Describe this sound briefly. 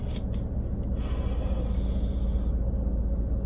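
Steady low hum of a car cabin.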